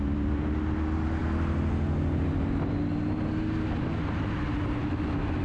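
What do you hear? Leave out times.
Motorcycle engine running at low speed.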